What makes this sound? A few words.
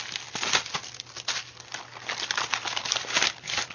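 plastic packaging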